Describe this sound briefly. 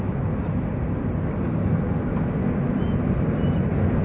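A diesel-electric locomotive approaching: a steady low engine rumble that grows slowly louder.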